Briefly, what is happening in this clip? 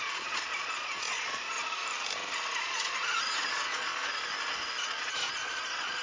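Electric motor and gearbox of a 1/12-scale MN86KS RC crawler whining as it drives over rough ground, the pitch wavering up and down with the throttle, with scattered clicks and crackles from the tyres and the plants they push through.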